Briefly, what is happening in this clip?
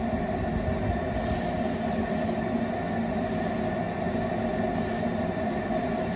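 Steam gun of a stain-removal spotting machine blowing steam onto silk in a steady hiss with a held tone.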